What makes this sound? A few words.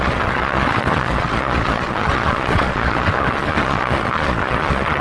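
wind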